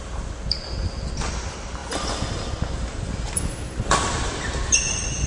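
Shuttlecock being hit back and forth with badminton rackets in a doubles rally: about six sharp hits, the loudest a little over three and a half seconds in. Short high squeaks come between some of the hits, over a steady low hum.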